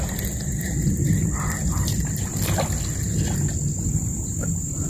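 A steady high-pitched insect chorus, with the quiet ticking of a spinning reel being cranked as a small fish is reeled in.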